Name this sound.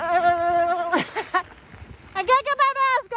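woman's voice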